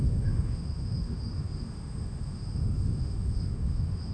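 Low rumble of distant thunder, loudest at the start and easing off within about a second, under a steady high trilling of crickets.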